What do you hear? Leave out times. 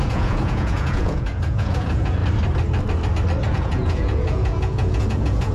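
Ghost train car running along its track with a deep, steady rumble.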